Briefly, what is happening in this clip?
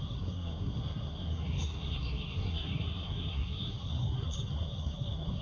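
Night-time insect chorus: a steady high trill.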